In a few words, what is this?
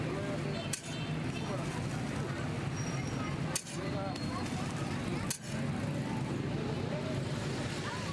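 spatula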